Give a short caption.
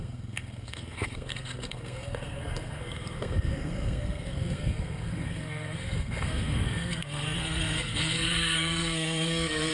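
Suzuki RM250 two-stroke motocross bike climbing a steep hill, its engine revving up and down.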